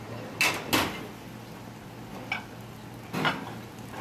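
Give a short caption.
A metal spoon scraping and knocking against a frying pan while tomato paste is stirred and lightly fried. It is a series of clinks and scrapes.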